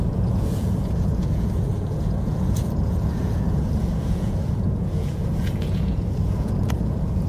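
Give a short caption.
Wind buffeting a descending gondola cabin, heard from inside as a steady low rumble, with a few faint clicks.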